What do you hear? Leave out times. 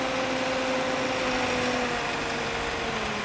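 Telehandler's diesel engine running, its pitch rising and falling with the throttle as the hydraulics work.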